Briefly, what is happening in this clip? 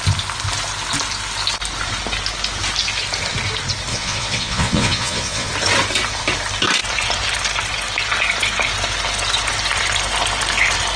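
Red onion, garlic and chili frying in hot oil in a stainless pan: a steady sizzle.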